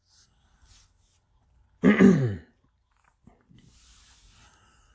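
A man clears his throat once, briefly, about two seconds in. A faint hiss follows in the last second and a half.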